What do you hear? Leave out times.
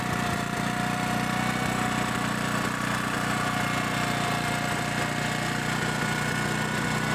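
Briggs & Stratton Q6500 inverter generator's 306cc overhead-valve four-stroke engine being pull-started, catching at once and running steadily.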